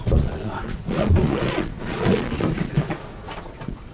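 Two sharp knocks, about a third of a second in and again a second later, as a lid is lifted and beers are fetched from a cooler, followed by softer rummaging and handling noises that die away near the end.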